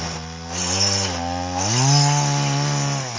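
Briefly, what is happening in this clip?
Chainsaw cutting through a rhino's horn, its engine revving up and dropping back again and again, with short pauses between cuts.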